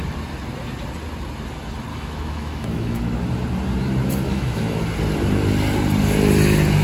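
Road traffic on a wet street: the engine hum of passing cars, swelling toward the end as a vehicle draws close with tyre hiss on the wet road.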